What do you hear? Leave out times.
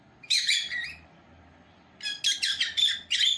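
Lovebirds calling.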